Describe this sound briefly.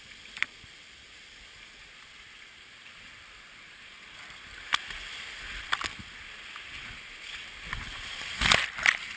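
Rushing whitewater heard from a camera on a kayak's deck as the boat runs a creek's small drops and rapids. Sharp splashes and knocks from paddle strokes and water hitting the boat and camera come through it.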